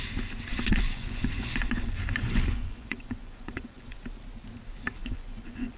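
A snowboard sliding through powder snow and a wipeout: a sharp knock about half a second in, then a couple of seconds of scraping, brushing snow with several more knocks. After that it turns quieter, with small clicks and rustles as the rider moves in the snow, picked up by the camera on its selfie pole.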